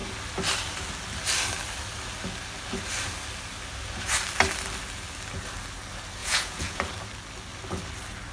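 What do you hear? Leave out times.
Sliced vegetables and tomato paste sizzling in a wok as they are stirred and tossed with a wooden spatula.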